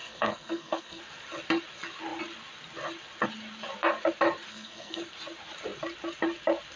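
Plastic spatula stirring and scraping diced ham and scrambled egg around a nonstick frying pan, with irregular clicks and knocks against the pan over a light sizzle. A faint low hum pulses about twice a second underneath.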